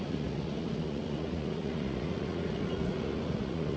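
Steady low drone of running machinery, even and unbroken.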